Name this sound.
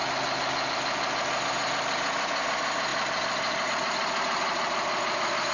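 garbage truck engine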